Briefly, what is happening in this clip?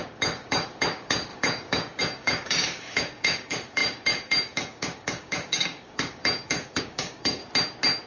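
Hand hammer forging hot steel on an anvil, squaring up a knife blank made from a sickle bar mower guide.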